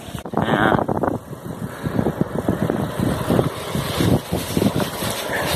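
Wind buffeting the microphone and road noise from a bicycle rolling along asphalt, uneven and gusty. A short higher-pitched squeal comes about half a second in.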